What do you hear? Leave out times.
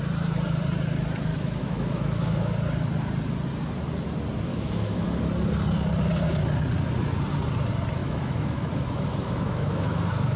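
Low motor-vehicle rumble that swells and fades several times as vehicles pass, with a few faint clicks.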